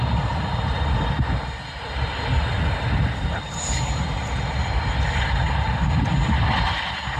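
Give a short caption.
McDonnell Douglas MD-11 freighter's jet engines running at taxi power: a steady low rumble with a faint high whine above it.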